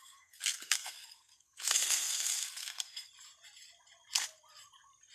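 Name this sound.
corn husks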